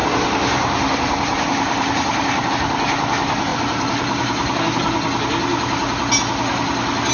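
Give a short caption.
A steady mechanical drone, like an engine or machine running close by.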